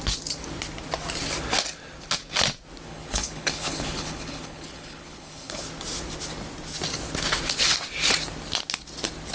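Small white cardboard puzzle-cube box being opened by hand: card flaps snapping and paper inserts rustling, with a few sharp clicks about one and a half to two and a half seconds in and a busier patch of rustling near the end.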